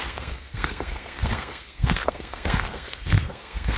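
Footsteps crunching on a gravel path, a person walking in rubber boots at a steady pace, about three steps every two seconds.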